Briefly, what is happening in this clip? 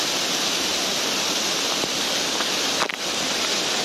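Waterfall water pouring down close to the microphone.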